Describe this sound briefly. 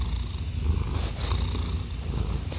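Siamese cat purring steadily and faintly: a continuous low rumble, with soft rustles of fur as it is stroked.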